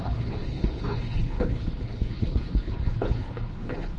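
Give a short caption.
Wooden spatula stirring diced vegetables in a nonstick frying pan.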